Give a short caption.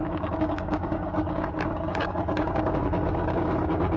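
Mercury Black Max 135 hp oil-injected two-stroke V6 outboard running steadily out of the water on a garden-hose flush hookup, warming up after a cold start and smoking from the exhaust.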